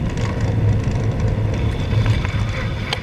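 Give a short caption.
Steady wind rush on a handlebar-mounted camera with bicycle tyre noise on a wet road while riding.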